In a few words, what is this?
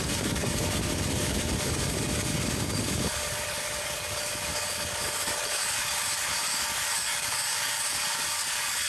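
angle grinder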